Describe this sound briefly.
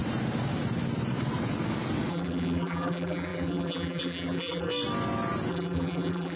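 Road traffic: engines running steadily.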